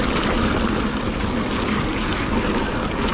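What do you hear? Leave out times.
A mountain bike ridden over a dirt and sandy desert trail: a steady rush of wind on the microphone and tyres rolling on dirt, with frequent small knocks and rattles from the bike.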